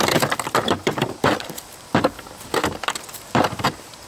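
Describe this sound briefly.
Hammer blows on a chisel knocking set mortar out of the ribbed underside of a plastic shower base, the mortar cracking and breaking away in chunks. Irregular runs of sharp strikes with brief pauses between.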